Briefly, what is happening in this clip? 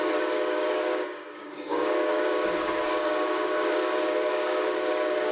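Six-chime steam locomotive whistle, the 'Central of Georgia' chime of Southern Railway No. 4501, sounding one steady chord.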